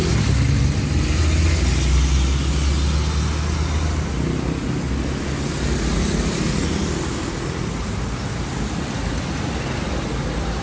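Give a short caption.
Street traffic: a steady low rumble of motor vehicles.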